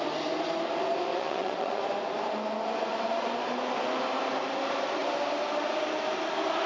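Berlin S-Bahn class 480 electric train pulling away and picking up speed: its traction motors give a whine of several tones that rise slowly together, over the rumble of the wheels on the rails.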